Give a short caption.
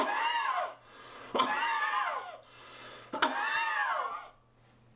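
A man coughing hard in a fit.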